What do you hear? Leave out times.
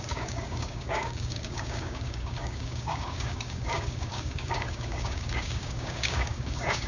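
English cocker spaniel gnawing kernels off a corn cob held in a hand: faint, irregular crunching and clicking of teeth on the cob, over a low steady hum.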